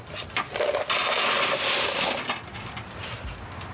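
Powder-coated 9 mm cast bullets poured from a plastic shaker container onto a wire mesh tray. A dense rattling clatter starts about a second in and lasts about a second and a half, then tails off into scattered light clicks as the bullets settle.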